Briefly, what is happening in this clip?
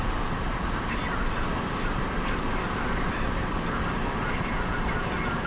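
Steady road noise inside a moving car's cabin: an even, deep rumble of tyres and wind, with a faint thin high whine above it.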